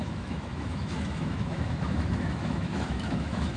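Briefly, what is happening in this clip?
Freight train rolling past: a steady low rumble with a few sharp clicks scattered through it.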